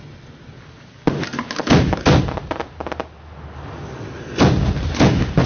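Fireworks going off from mortar racks at close range: a series of loud bangs in two groups, three about a second in and three more about four and a half seconds in, with a quick run of crackles between them.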